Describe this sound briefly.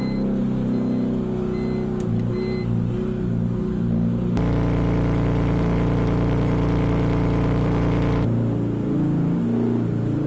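A straight-piped BMW E46 M3's 3.2-litre inline-six (S54) starting after sitting in storage for a long time: it catches right away, flares up and settles to a loud, slightly uneven idle.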